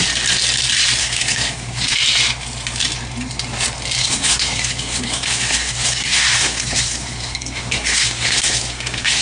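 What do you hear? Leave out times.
Gloved hands rubbing a dry seasoning rub into a raw whole chicken and turning it on a plastic cutting mat: irregular rustling, crinkling and scraping.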